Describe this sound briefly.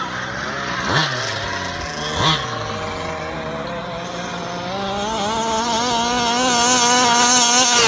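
Small two-stroke petrol engine of an FG 2WD radio-controlled monster truck running.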